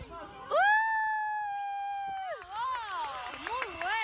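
A high voice holds one long loud note for about two seconds, then swoops up and down in wavering glides.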